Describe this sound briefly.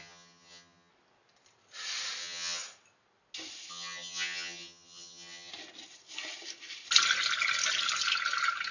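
Tap water running into a stainless steel sink while rice is rinsed in a rice cooker's inner pot.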